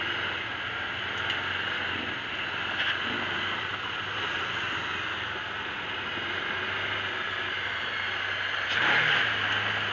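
Can-Am Commander 800 side-by-side's Rotax V-twin engine running steadily at low speed, heard from the hood. A brief louder burst about eight and a half seconds in.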